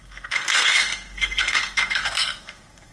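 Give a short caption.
3D-printed plastic toy parts clicking, scraping and rattling as they are handled and pressed together by hand.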